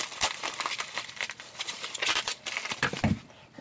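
Crinkling and rustling of plastic wrapping being handled by hand, a run of sharp crackles that dies away near the end.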